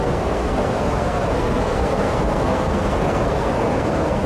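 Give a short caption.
A loud, steady rumbling noise that cuts in suddenly and holds without a break.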